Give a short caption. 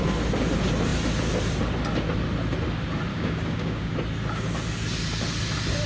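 Steam locomotive moving slowly along the track, with its wheels clicking over rail joints.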